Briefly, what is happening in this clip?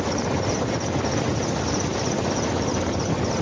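Helicopter in flight heard from inside the cabin: a loud, steady rush of rotor and engine noise with a faint regular beat from the blades.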